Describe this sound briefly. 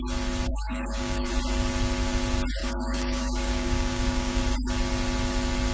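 Steady electrical mains hum with hiss on the recording, a buzz of many evenly spaced tones, broken by several brief dropouts.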